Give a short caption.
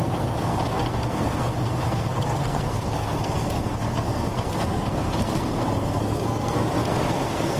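Vintage dirt-track race car's carbureted engine running at a steady, moderate pace, heard close to its hood-mounted air cleaner.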